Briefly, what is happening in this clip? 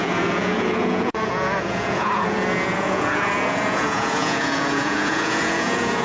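Go-kart engines running on a track, a steady engine drone.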